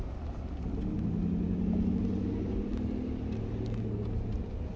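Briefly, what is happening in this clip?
Steady low rumble of idling engines and machinery.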